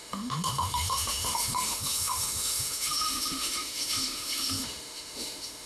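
Vodka poured from a bottle into a glass jar of mulberries: a glugging pour at first that settles into a steadier stream, tapering off about five seconds in with a few last drips.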